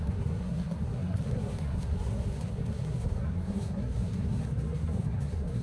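Steady cabin noise of an airliner in cruise: a constant low rumble of engines and rushing air with a fainter hiss above it.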